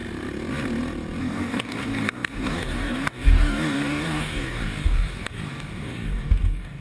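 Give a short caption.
KTM four-stroke motocross bike engine, heard from the rider's helmet camera, revving up and down as it is ridden hard round a dirt track. Scattered thumps mark bumps and landings.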